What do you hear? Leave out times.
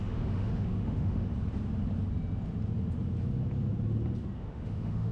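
Town street ambience dominated by a steady low vehicle rumble.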